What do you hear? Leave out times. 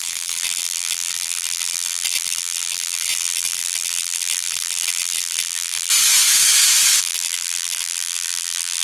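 Spark gap of a Tesla hairpin circuit firing continuously.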